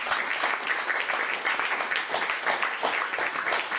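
A small group of guests applauding: steady, dense hand clapping.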